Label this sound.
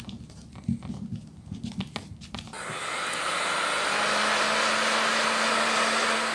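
heat gun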